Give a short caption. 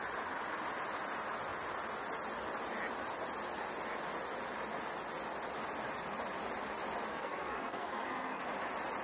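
Crickets in lakeside grass trilling in a steady, high-pitched chorus over a soft even background hiss.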